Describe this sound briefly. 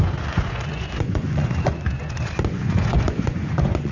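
Aerial firework shells bursting in a dense barrage.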